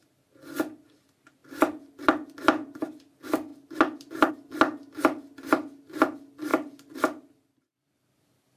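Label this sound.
kitchen knife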